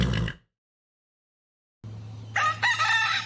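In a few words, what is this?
horse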